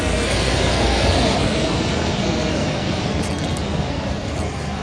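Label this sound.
traffic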